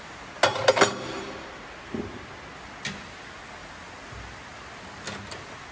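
Metal clatter as a tyre is levered off an old steel wheel on a tyre-changing machine: a burst of sharp clanks with a brief metallic ring about half a second in, then a few lighter single knocks.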